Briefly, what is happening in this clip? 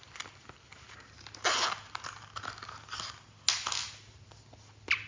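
Hands handling small plastic containers, a shield-shaped case and a glitter glue bottle, with scattered light clicks and three or four short, sharp scraping or rustling sounds as lids and caps are worked.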